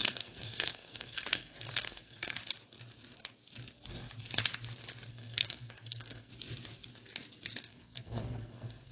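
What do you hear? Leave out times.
Dyed gym chalk being crushed and crumbled by hand: a crunchy crackling as chunks and reformed pieces break up between the fingers.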